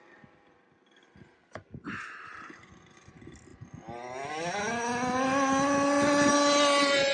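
HPI Baja RC car's Zenoah G32 32cc two-stroke engine with a resonance pipe: quiet at first, then from about three and a half seconds in it revs up hard to full throttle. The pitch climbs and holds high for a couple of seconds before the throttle is let off near the end and the pitch falls away.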